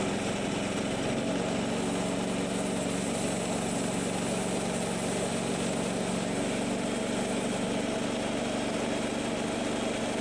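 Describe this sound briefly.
Woodland Mills HM126 portable bandsaw mill running steadily under load, its engine driving the blade through a black walnut round.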